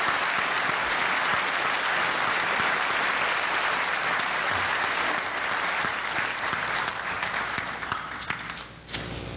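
A large indoor audience applauding steadily, the clapping dying away near the end, where a few low thumps follow.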